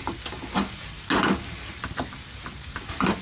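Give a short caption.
Wooden spatula breaking up and stirring cooked rice with chopped red sausage, onion and green pepper in a hot frying pan, with sharp irregular knocks of the spatula against the pan.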